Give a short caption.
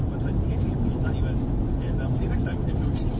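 Steady low road and engine rumble inside a car's cabin at highway speed, with faint, indistinct talking in the background.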